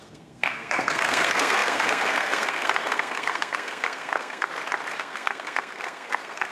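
Audience applause that breaks out suddenly under half a second in, loudest at first and then thinning into separate claps.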